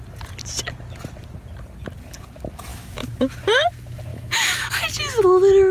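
A woman's wordless vocal sounds: a quick rising squeal about two-thirds of the way in, then a held, strained note near the end, over a faint steady low hum.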